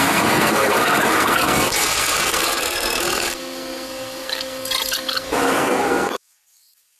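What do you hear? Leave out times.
Street and vehicle noise from amateur dashcam and phone footage.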